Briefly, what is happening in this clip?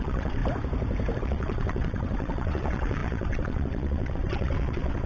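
Wind rumbling on the microphone over a steady wash of small waves against breakwater rocks.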